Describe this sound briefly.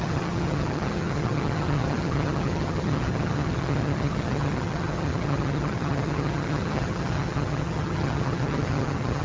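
A Piper PA-28-161's four-cylinder Lycoming engine and propeller running steadily in the climb. The sound is a loud, unchanging low hum with a rushing hiss over it.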